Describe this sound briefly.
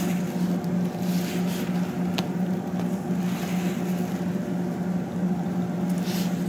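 A steady low electrical hum.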